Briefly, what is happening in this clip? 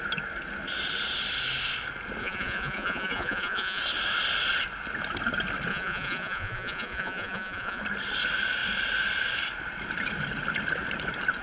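Scuba diver's breathing through a regulator, recorded underwater through the camera housing.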